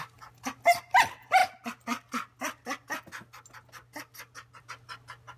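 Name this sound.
dog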